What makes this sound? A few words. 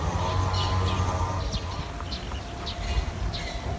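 bird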